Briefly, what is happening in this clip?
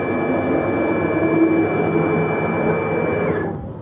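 SM6090 CNC router's stepper motors driving the axes in three separate moves: each a steady whine that slides quickly up in pitch as it starts and down as it stops, with short gaps between, the last move a little lower in pitch.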